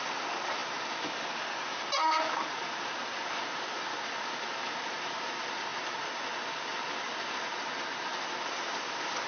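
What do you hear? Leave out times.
Curry paste frying in oil in a pot over a gas flame, with a steady sizzle throughout.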